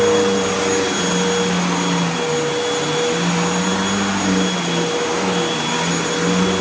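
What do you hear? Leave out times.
Upright bagless vacuum cleaner running on carpet: a steady whirring whine with a lower tone that keeps rising and falling as it is pushed back and forth.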